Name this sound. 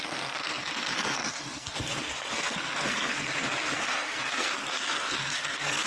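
plastic bag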